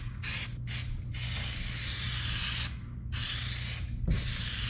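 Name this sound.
spray can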